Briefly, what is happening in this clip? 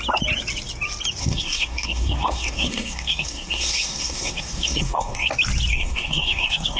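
A brood of young chicks peeping continuously in short, high chirps, with a few sharp taps now and then.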